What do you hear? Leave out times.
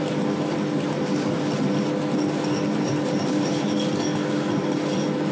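Wire whisk beating egg yolks and granulated sugar in a glass bowl: quick, continuous scraping and clicking of the wires against the glass, over a steady low hum.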